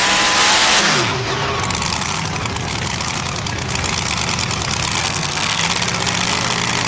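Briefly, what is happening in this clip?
Supercharged pulling-truck engines at full throttle dragging a weight-transfer sled.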